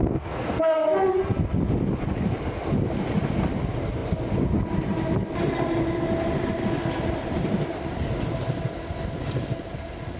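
Class 321 electric multiple unit running past on the tracks, with a short horn blast about half a second in. A steady whine sets in about halfway through.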